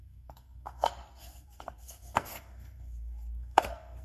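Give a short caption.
Gloved hands handling and prying a scooter's plastic turn-signal lens and rear fender: an irregular string of plastic clicks, scrapes and knocks.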